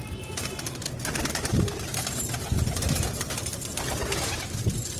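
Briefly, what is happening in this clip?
Domestic pigeons cooing, with scattered clicks and rustling and a few short high chirps.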